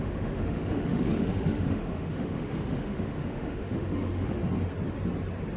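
R160 subway car running along the track, heard from inside the car: a steady rumble of wheels on the rails with a low hum under it.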